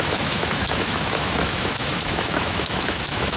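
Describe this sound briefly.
Steady heavy rain falling on grass, puddles and pavement, with many sharp ticks of drops striking close by.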